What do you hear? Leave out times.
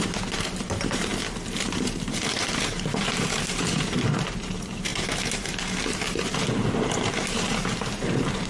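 Chalk being crushed and crumbled up close: a steady run of crunching, crackling and sharp snaps.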